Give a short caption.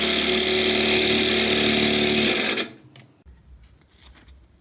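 Homemade scroll saw running, its 775 12 V DC motor driving the blade through a toothed belt while the blade cuts through a thin wood sheet.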